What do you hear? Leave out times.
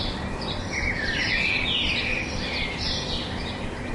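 Small birds chirping.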